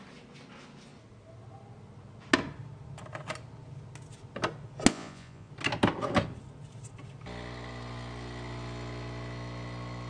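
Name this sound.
coffee machine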